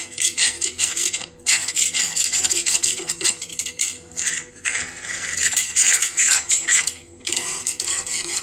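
Utility knife blade scraping old, yellowed silicone sealant off the tiled floor along the base of a ceramic toilet: rapid scraping strokes with a few short pauses. This is the stripping of the old seal before new silicone is applied.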